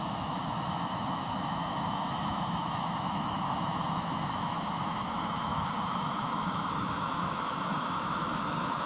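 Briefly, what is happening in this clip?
Gas turbine engine of a large RC scale UH-1 Huey helicopter starting up. A steady hissing whine has high tones that slowly climb in pitch and grow louder as the main rotor begins to turn.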